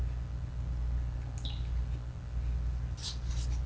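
A man sipping a drink from a paper cup: a few faint, short sipping sounds, mostly about three seconds in, over a steady low hum in a small room.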